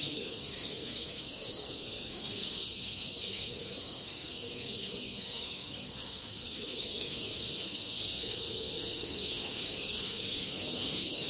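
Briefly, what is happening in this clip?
A large colony of mud swallows twittering and chirping all at once at their nests, a dense, high, unbroken chatter.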